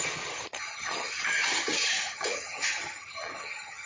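Metal spoon stirring milk in a stainless steel pot, clinking and scraping against the pot's sides in a run of strokes, loudest about one and a half seconds in.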